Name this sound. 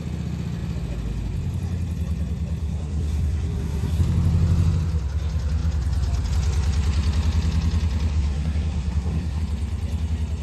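van engine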